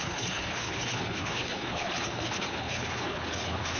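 A felt-tip marker writing on paper, faint, over a low steady hum.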